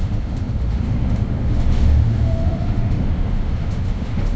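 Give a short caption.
Hyundai New Super Aerocity city bus with its C6AF CNG engine running and pulling away, heard from inside the cabin.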